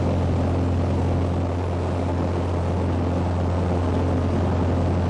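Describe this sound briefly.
Cessna 182's piston engine and propeller running steadily at high power during the takeoff roll on a grass strip, a loud even drone.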